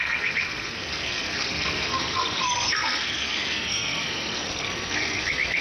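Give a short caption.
Bird chorus in the bush: small birds chirping and whistling.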